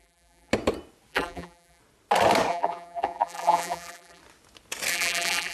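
Hard plastic vacuum attachments clicking and knocking as they are handled and set on a wooden bench. Near the end, a clear plastic packaging bag crinkles as the crevice tool is unwrapped.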